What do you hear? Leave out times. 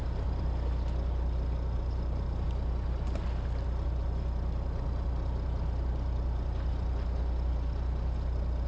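Boat engine running steadily, a constant low drone.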